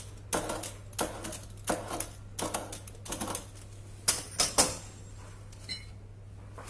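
Metal fluted pastry wheel rolling and rattling across dough on a stone countertop in quick cutting strokes, about two a second. Two louder knocks come about four and a half seconds in, as the cutter is put down on the counter.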